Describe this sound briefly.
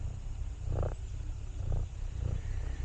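A domestic cat, an orange tabby, purring close to the microphone: a low rumble that swells and fades in short pulses.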